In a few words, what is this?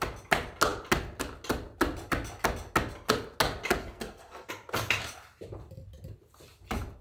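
rub stick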